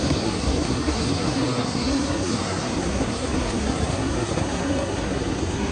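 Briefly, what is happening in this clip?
Woodworking CNC machining centre running with a steady hum and hiss.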